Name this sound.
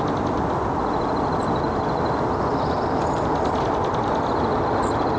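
cat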